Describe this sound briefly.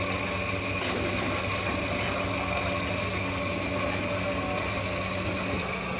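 A steady mechanical hum with several constant tones, like a motor or fan running.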